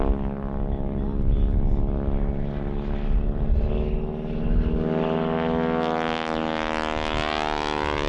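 Aerobatic biplane's piston engine and propeller droning steadily overhead. In the second half the sound grows brighter and sweeps in pitch as the plane passes.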